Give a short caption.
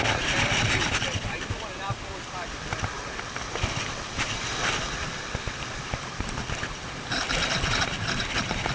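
Small waves washing in at the water's edge, with wind rumbling on the microphone and swelling louder a few times.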